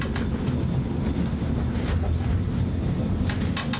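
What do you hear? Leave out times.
Old wooden electric tram running on its rails: a steady low rumble with the car body rattling and the wheels clattering and knocking over the track.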